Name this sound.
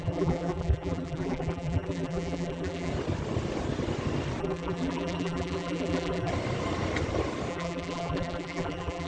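motorcycle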